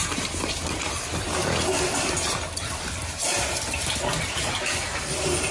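French bulldog puppies playing and scuffling on a tiled floor: small clicks and knocks of paws and bodies with little noises from the puppies, and one louder short sound about three seconds in.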